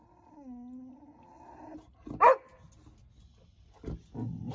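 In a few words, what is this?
dog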